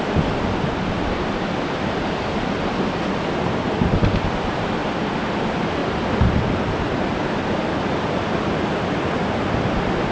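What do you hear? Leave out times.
Steady rush of water pouring over a wide, sloping river weir, with a few low thumps.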